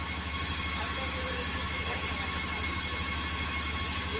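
Steady machine hum with a fast, even low throb and a faint steady whine above it, from power equipment running nearby.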